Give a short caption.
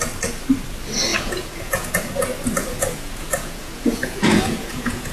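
Computer keyboard keystrokes: a scatter of faint, irregular clicks as text is deleted and retyped.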